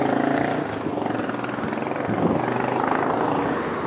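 Engine noise from a passing motor vehicle, loudest at the start and fading away.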